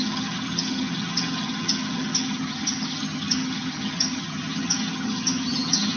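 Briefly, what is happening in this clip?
An engine idling with a steady low hum.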